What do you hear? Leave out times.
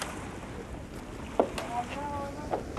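Steady wind and water noise around an outrigger sailing canoe on a lagoon.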